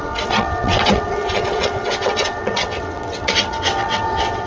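Small hand brush scrubbing softened, paint-stripped metal on a slam panel, in quick irregular strokes several times a second.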